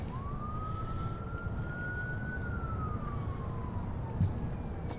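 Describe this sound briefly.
Emergency vehicle siren on a wail.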